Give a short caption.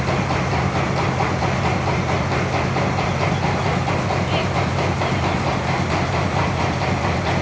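Tong Yang band sawmill running steadily: a constant motor hum under an even, rattling mechanical whir.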